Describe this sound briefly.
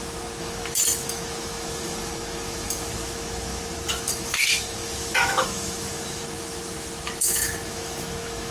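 Electric arc welding on a steel jig frame: a string of short tack welds, each a brief burst of arc noise.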